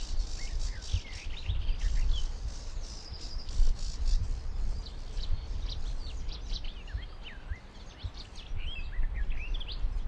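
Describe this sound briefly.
Garden warbler singing.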